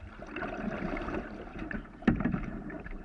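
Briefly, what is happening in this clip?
A kayak being paddled from on board: paddle strokes splashing and water washing along the plastic hull, with sharp knocks at irregular intervals.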